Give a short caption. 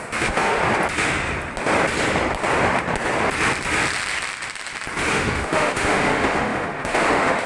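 Fireworks going off overhead in a dense, unbroken run of crackles and bangs.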